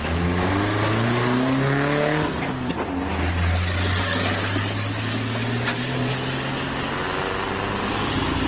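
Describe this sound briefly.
BMW E36 engines accelerating hard, several cars in turn. Each pull rises in pitch and drops back at the gear change.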